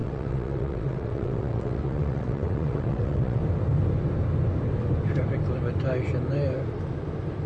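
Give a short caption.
Inside a car's cabin.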